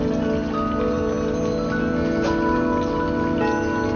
Soundscapes > Urban
Wind Chime Symphony
The sound of dozens of wind chimes on a windy day outside the Northwest Nature Shop in Ashland, OR. This includes their set of giant chimes that are over 10 feet tall. This is purely the wind with no human intervention! One of my favorite sounds on the planet.
bells, chimes, echo, windchimes